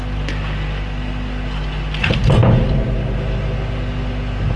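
Small handling sounds of solder wire and speaker leads being worked at a soldering bench: a few faint clicks and a brief louder rustle about two to two and a half seconds in, over a steady low hum.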